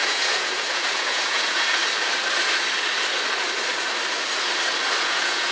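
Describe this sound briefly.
Empty coal cars of a freight train rolling past close by: a steady rumble of steel wheels on rail with clickety-clack and a thin wheel squeal.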